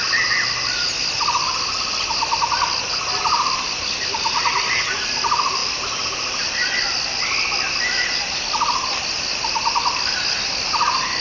Frogs sound, Bird calls
Zoom H2n MS+XY